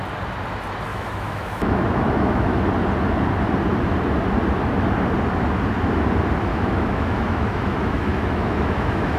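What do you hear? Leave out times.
Steady rushing engine and traffic noise with low hums underneath.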